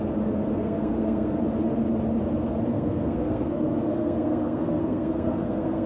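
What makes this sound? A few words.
bridge traffic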